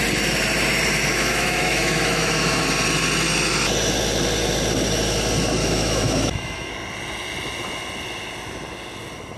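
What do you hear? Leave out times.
Heavy truck's diesel engine running hard under load, stuck in sand.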